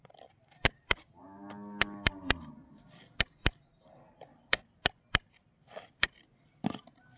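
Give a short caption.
A run of sharp clicks and taps of stones and a digging tool knocking against wet gravel.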